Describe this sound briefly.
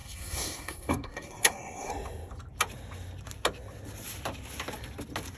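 Small wrench loosening 10 mm radiator mounting bolts: scattered, irregular metallic clicks and clinks with handling noise in between.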